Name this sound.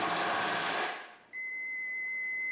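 impact wrench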